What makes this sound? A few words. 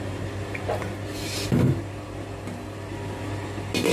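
pot lid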